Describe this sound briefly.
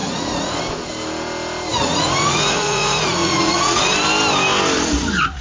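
Dodge Challenger SRT Demon 170's supercharged 6.2-litre V8 revving up and down during a burnout, with its rear tyres spinning and squealing.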